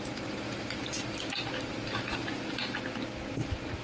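Soft clicks of chewing, then near the end a loud short clatter as a plastic drink bottle is handled.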